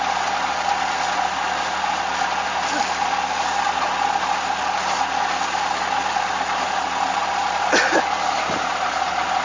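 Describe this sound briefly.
Kubota ARN460 combine harvester running steadily, its engine and threshing works turning over while rice stalks are hand-fed into the header.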